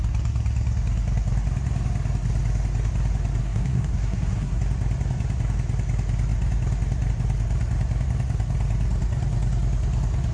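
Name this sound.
motorcycle engine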